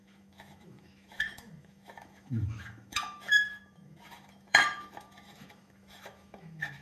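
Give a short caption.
Metallic clinks and taps as a ring light's aluminium housing is fitted onto a metal microscope lens and its knurled metal thumbscrews are handled and tightened, metal on metal.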